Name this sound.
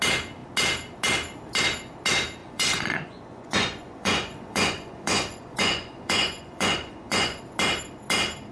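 hammer and anvil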